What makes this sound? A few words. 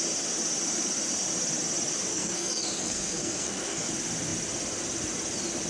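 insects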